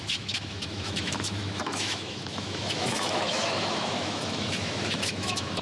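Tennis rally on a hard court: rackets striking the ball again and again in sharp knocks over steady crowd noise from the stands, which swells a little about halfway through.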